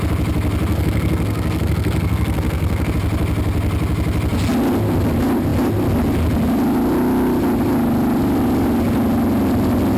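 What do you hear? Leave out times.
Irbis TTR 250R's single-cylinder four-stroke engine running loud and steady just after a cold start, throttle untouched.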